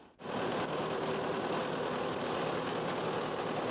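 Tractor engine running with its side-mounted boom mower cutting through tall weeds: a loud, steady mechanical din that starts suddenly about half a second in.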